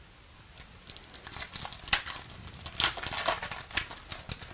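Foil wrapper of a 2017 Panini Chronicles baseball card pack being torn open by hand: soft crinkling and tearing with several sharper crackles, starting about a second in.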